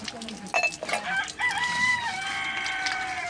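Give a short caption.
Water running from an outdoor tap while steel dishes are washed.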